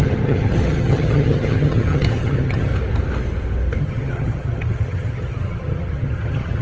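Ice-rink ambience picked up by a camera on the goal net: a steady low rumble with a few faint ticks of sticks and skates on the ice.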